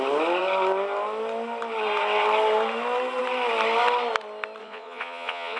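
Sport motorcycle engine held at high revs as the leaning bike is spun in circles on the tarmac, its pitch wavering up and down. The revs drop about four seconds in, followed by a run of sharp ticks.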